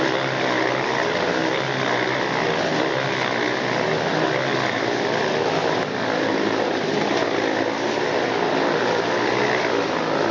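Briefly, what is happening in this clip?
Several Honda CRF dirt bikes' single-cylinder four-stroke engines running hard together as they circle inside a steel mesh globe of death: a loud, continuous din whose pitch rises and falls constantly.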